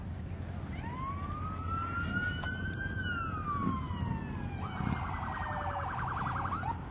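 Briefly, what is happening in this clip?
A siren sounding.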